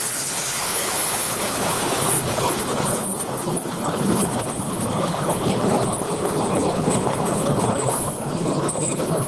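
Miniature SR 'Atlantic'-class 4-4-2 steam locomotive passing close by with a hiss of steam, then its train of passenger carriages rolling past on the track.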